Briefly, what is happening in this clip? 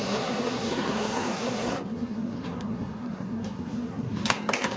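Restaurant kitchen work: dishes, pots and utensils clinking and knocking over a steady mechanical hum that holds one constant tone.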